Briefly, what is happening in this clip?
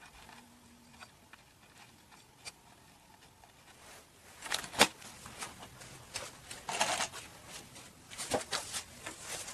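Handheld cordless drill run in several bursts into a wooden frame.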